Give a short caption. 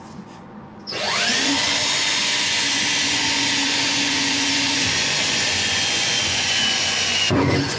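Cordless drill boring a hole through a steel battery-tray bracket into the car's floor pan.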